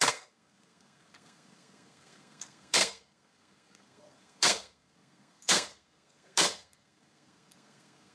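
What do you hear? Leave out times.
AK-47 rifle fired one shot at a time in a reverberant indoor range, about fifteen sharp shots at an uneven pace.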